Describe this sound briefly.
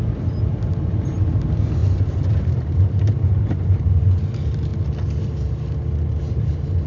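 Car driving on a snow-covered road: a steady low rumble of engine and tyres.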